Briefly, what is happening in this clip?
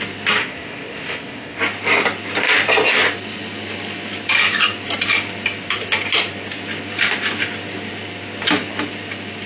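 Irregular metal clicks, clacks and knocks from a Parkside PWS 125 E4 angle grinder and its Powerfix metal cutting stand being handled and adjusted by hand, the grinder switched off.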